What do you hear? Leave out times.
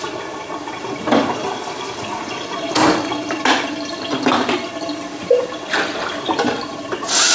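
Water running at a kitchen sink.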